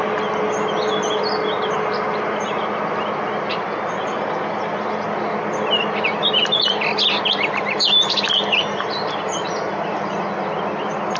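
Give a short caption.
Male orchard oriole singing.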